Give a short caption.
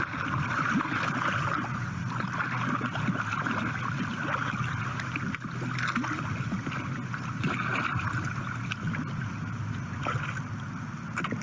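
Pond water churning and splashing as trout rise to take pellet food at the surface, under a steady rushing noise of water.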